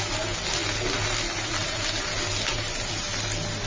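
Chopped okra frying in oil in a kadai, a steady soft sizzle, with one small click about two-thirds of the way through.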